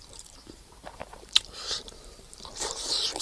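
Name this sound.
rooster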